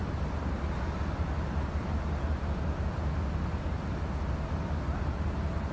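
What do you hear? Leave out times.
Steady low rumble of heavy machinery running without a break.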